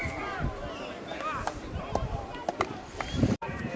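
Voices of rugby players and sideline spectators calling out during play, with a brief high tone right at the start and a few sharp knocks in the second half. The sound drops out for an instant near the end.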